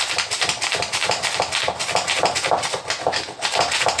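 Small painted outer barrel of an airsoft pistol rubbed quickly back and forth against a fabric gear pouch, a fast run of scratchy strokes about six a second. It is an abrasion test of wear-resistant gun paint against gear.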